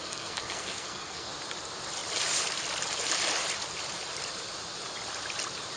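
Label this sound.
water splashing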